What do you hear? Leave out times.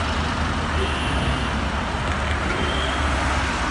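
Road traffic passing close by: the engines and tyres of a line of pickup trucks and cars going past, a steady low rumble with no sudden events.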